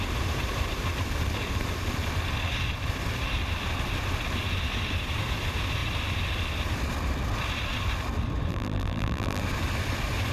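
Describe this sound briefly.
Freefall wind rushing over a helmet-mounted camera's microphone: a loud, steady buffeting rumble.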